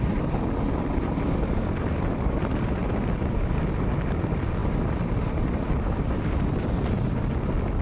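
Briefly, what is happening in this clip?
Riding motorcycle: wind buffeting the microphone at riding speed, with the bike's engine running steadily underneath.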